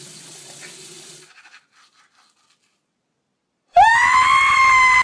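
A toothbrush scrubbing teeth for about a second and a half. Then, about four seconds in, a man screams loudly on a high pitch that shoots up and holds for about a second before cutting off.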